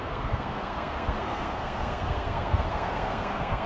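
Steady roar of a jet airliner's engines heard at a distance, with wind gusting on the microphone.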